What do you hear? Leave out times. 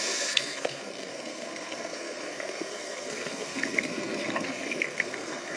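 Scuba regulator breathing heard underwater through a camera housing.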